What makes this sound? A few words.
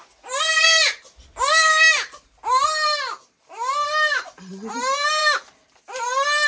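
baby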